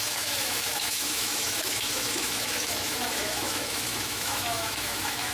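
Battered chilli chicken pieces deep-frying in hot oil in a kadai, a steady sizzle with fine crackling that flares briefly near the start as another piece is dropped in.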